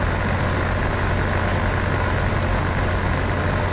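Steady low hum and even hiss with no distinct event: room tone from the recording setup.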